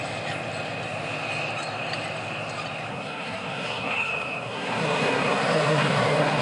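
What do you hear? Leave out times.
Diesel engine of a big John Deere tractor running steadily under load as it pulls a field cultivator through tilled soil.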